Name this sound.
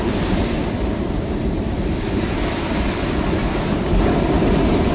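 balloon burner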